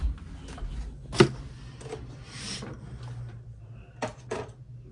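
Handling noise as the camera is moved around: a few sharp clicks and knocks, the loudest about one and a half seconds in and two more near the end, over a faint steady low hum.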